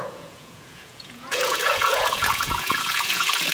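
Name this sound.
pouring water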